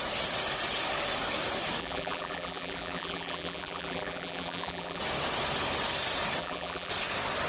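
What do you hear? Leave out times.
Welding at a workpiece.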